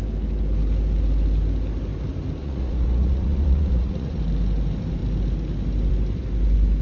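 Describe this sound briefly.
Boat motor running steadily, heard underwater through a waterproof camera housing: a low, unbroken rumble with water rushing over the housing.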